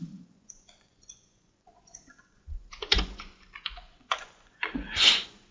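Scattered faint clicks and small knocks of a computer mouse being clicked and moved, mostly in the second half, with a short rustle about four and a half seconds in.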